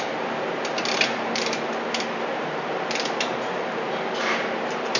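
A hand ratchet clicking in short irregular runs as the front brake caliper bolts are tightened, over a steady background hum.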